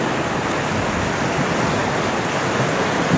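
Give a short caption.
Fast mountain river rushing through rapids: a steady, even roar of churning water.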